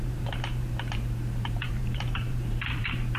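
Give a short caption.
Computer keyboard keys being typed: irregular, short clicks, some in quick little clusters, with a steady low electrical hum underneath.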